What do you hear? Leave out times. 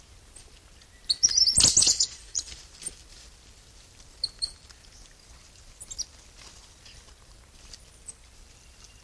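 South American coatis foraging in dry leaf litter, with scattered rustles and ticks.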